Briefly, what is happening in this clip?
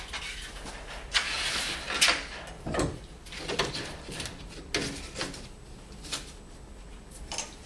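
Clanks and knocks of steel parts as a belt grinder's contact wheel is swapped for a flat platen attachment.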